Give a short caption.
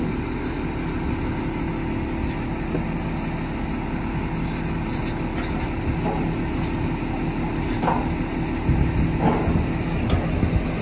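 JCB 205 tracked excavator's diesel engine running steadily at idle, with scattered sharp knocks and clicks on top.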